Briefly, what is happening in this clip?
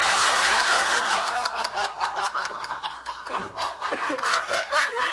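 A couple of sharp clicks.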